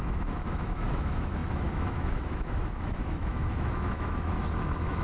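Suzuki GS 150 SE's single-cylinder four-stroke engine running steadily while the motorcycle rides at road speed, with heavy wind rumble on the microphone.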